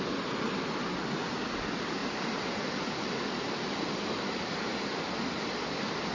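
Running water rushing steadily, from a small waterfall and a stream cascading over stones.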